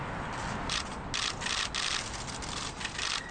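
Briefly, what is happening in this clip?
Ring-tailed lemurs rummaging in straw-stuffed Christmas stockings: several short bursts of rustling and crackling over a steady low background rumble.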